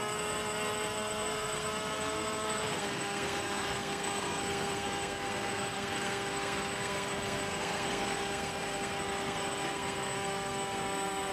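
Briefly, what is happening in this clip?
Small electric RC airplane's motor and propeller heard from the onboard camera, a steady whine with a rush of wind noise.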